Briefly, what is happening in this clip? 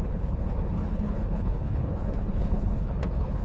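Volvo FH 460 truck's 13-litre straight-six diesel running under way, a steady low rumble mixed with tyre and road noise; its engine note steps up and down several times as the revs change.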